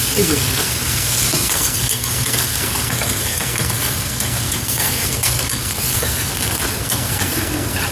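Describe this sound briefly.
Hiroshima-style okonomiyaki sizzling and frying on a steel teppan griddle, a steady hiss with a few sharp clicks scattered through it.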